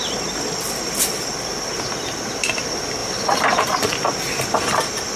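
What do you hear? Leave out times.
Steady, high-pitched chorus of insects such as crickets, over a faint even hiss.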